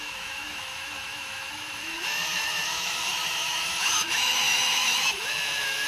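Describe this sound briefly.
Cordless drill spinning a motorized wire stripper, running in two long stretches as copper wire is fed through. Its whine steps in pitch several times as the load changes. Between the two runs comes a string of sharp clicks and knocks.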